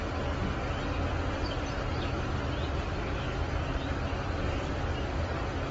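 Heritage railway carriage running along the track: a steady low rumble of the moving train. A few faint bird chirps come through in the middle.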